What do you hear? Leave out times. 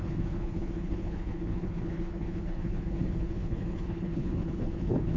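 SU42 diesel locomotive's engine idling steadily, a low even drone.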